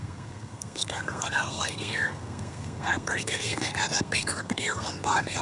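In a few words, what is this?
whispering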